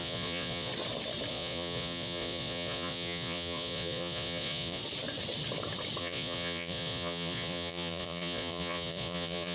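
Mutton-bone curry simmering in an open pressure cooker: a steady hiss with small crackles and pops from the bubbling gravy.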